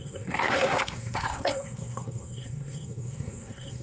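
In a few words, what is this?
water splash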